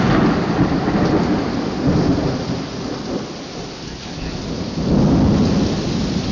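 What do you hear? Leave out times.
Thunder rolling over heavy rain.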